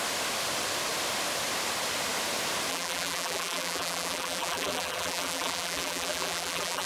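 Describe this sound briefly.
Steady rush of Fukiware Falls, a broad, low waterfall pouring over a step in the riverbed rock into a narrow gorge, its flow light, perhaps from a water shortage.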